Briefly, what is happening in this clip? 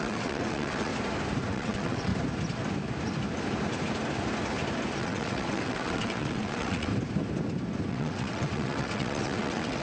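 Heritage British Rail diesel locomotive standing with its engine idling: a steady running hum with an even rumble over it.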